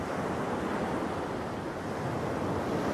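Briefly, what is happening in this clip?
Sea waves breaking on a beach.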